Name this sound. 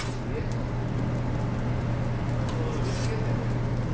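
spatula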